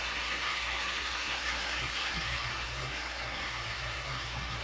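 Ground beef sizzling steadily as it browns in a frying pan on the stove.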